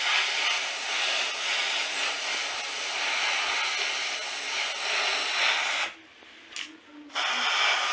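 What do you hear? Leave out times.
Airbrush spraying thinned black primer onto a plastic part: a steady hiss of air and paint.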